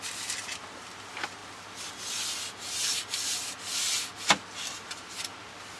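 A hand rubbing back and forth over the slats of a wooden locker floor grate in quick strokes, about two a second, to prepare the wood for its first coat of varnish. One sharp knock sounds about two-thirds of the way through.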